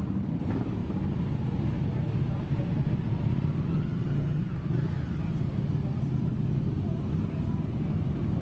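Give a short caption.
A procession of motorcycles rides slowly past, their engines running together in a steady rumble.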